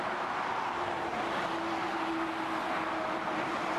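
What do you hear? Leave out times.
Steady motorway traffic: tyre noise and diesel engines of lorries and cars passing below.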